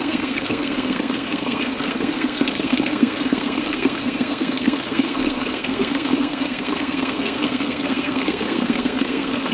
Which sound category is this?
Soundscapes > Nature